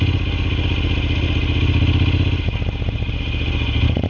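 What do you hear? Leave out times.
Honda NC750X's parallel-twin engine running as the motorcycle rides over sandy dirt.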